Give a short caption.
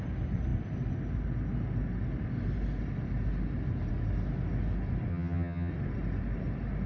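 Steady road and engine rumble of a moving car, heard from inside its cabin.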